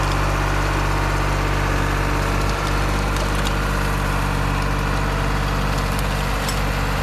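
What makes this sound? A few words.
tractor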